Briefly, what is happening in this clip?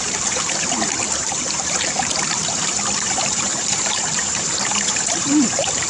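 Water from a small irrigation channel flowing steadily past with a continuous trickling rush, overlaid by a few faint clicks.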